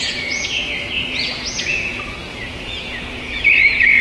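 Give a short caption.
Small birds singing. Quick high chirps and sweeping notes run throughout.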